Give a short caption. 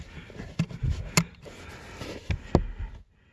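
Light scattered clicks and scrapes of hand handling: fingers working a small plastic mini blade fuse against the plastic fuse panel while lining it up to go back into its slot.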